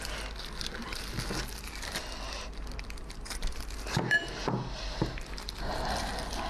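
Clear plastic food gloves crinkling as hands grip and pull at a large sauced sausage, with a few sharp clicks about halfway through.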